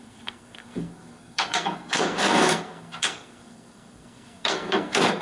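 Cordless power driver with a 12 mm socket running in two spells of about a second and a half each, backing bolts out of a snow bike mount plate. A couple of light clicks of the socket going onto the bolt heads come before the first spell.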